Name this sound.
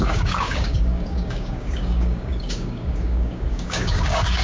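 water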